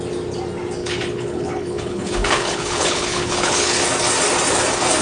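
A few light clinks of a spoon and glass. Then, about two and a half seconds in, a spluttering fizz that grows louder as a mouthful of baking soda and vinegar foams and sprays out between a man's lips.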